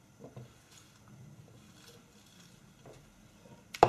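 A quiet room with a few faint, soft handling noises, about half a second, one second and three seconds in.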